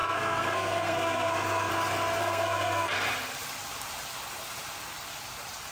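Electric hoist motor running with a steady hum as it lifts a batch of braised pig heads out of a giant braising pot. It stops about two and a half seconds in with one sharp clunk.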